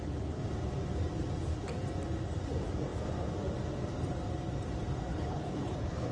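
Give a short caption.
Steady low background rumble.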